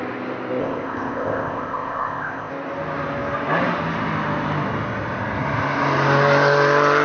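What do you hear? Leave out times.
Racing cars accelerating out of a corner one after another, among them a BMW M2, engines revving up and dropping in pitch at each upshift.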